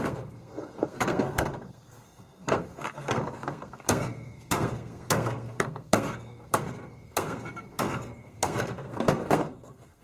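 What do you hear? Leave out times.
A hammer beats repeatedly on a 0.200-inch-thick HDPE plastic canopy shell lying on a pickup tailgate.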